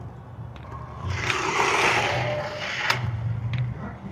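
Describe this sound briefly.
Battery-powered RC monster truck driving over concrete: its small electric motor whirring and its tyres scraping, in two runs.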